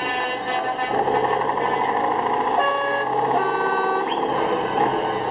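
Truck air horns honking, heard from inside a Scania truck's cab over its running engine. Two clear blasts come in a row a little past halfway, the second at a different pitch.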